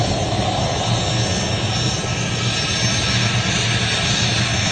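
Helicopter engine and rotor running steadily, cutting in abruptly right at the start.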